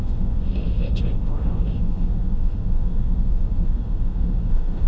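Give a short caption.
Steady low rumble of a car driving on a paved road, heard from inside the cabin: engine and tyre noise.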